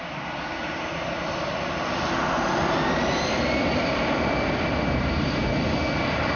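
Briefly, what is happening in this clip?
Airbus A319's twin CFM56 turbofan engines spooling up.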